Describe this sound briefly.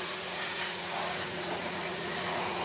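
Pressure washer running, its pump motor humming steadily under the hiss of the high-pressure water jet spraying mud off a car's wheel and tyre.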